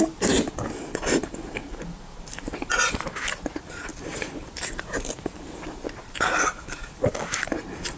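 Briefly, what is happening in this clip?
Close-miked wet chewing of a chocolate cake covered in milk cream and chewy tapioca pearls, with irregular soft mouth clicks.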